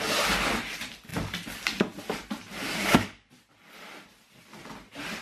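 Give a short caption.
A large cardboard shipping box being tipped over and shifted on a tiled floor: cardboard scraping and rubbing.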